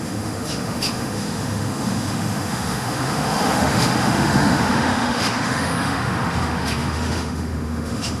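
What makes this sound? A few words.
bird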